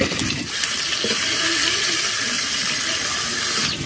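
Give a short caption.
Water sloshing as a hand squeezes and mixes spice paste in a steel bowl.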